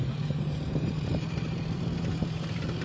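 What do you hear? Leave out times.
An AAV7 amphibious assault vehicle's diesel engine running as the vehicle drives out of the surf onto the beach. The engine note is steady.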